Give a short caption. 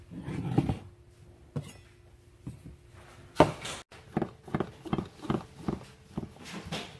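Chef's knife chopping vegetables on a bamboo cutting board.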